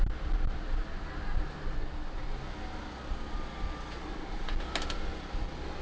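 Kitchen background noise: a steady low rumble, with a couple of light clicks about four and a half seconds in.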